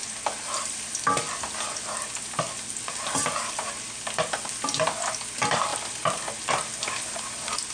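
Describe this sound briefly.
Chopped garlic frying in olive oil with a steady sizzle, while a wooden spoon stirs it round the pan, scraping and knocking lightly against the pan at irregular moments.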